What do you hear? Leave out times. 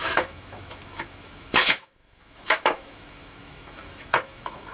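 Irregular sharp knocks and clicks of small wooden pattern pieces being handled, tapped and set down on a workbench.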